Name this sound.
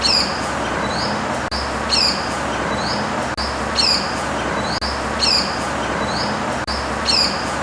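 bird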